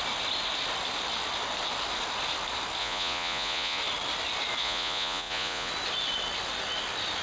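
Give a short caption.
Woodland birds singing, many short overlapping chirps and trills, picked up by a trail camera's built-in microphone over its steady hiss.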